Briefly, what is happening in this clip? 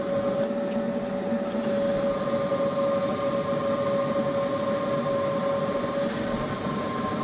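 Bridgeport milling machine spindle running steadily with a whine while it reams a hole in a cast cylinder cover.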